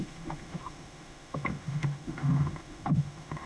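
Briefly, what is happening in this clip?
A Sun Dolphin kayak being paddled, with water sloshing along the hull.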